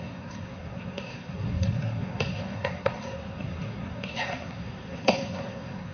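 A metal fork clinking and scraping against a plate as noodles are gathered up: a handful of separate sharp clinks, the loudest a little over two-thirds of the way through.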